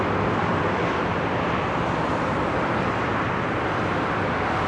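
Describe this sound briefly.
Four-engined jet airliner (Boeing 747) on the runway, its engines giving a steady rushing jet noise with a low hum that shifts in pitch.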